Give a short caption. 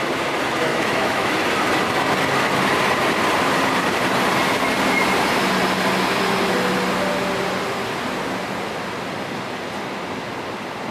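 Diesel-electric locomotive of the Argo Bromo Anggrek passenger train passing close by.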